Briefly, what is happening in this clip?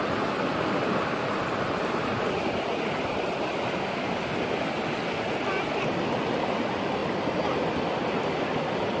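Running water of a stream, a steady even rush with no breaks.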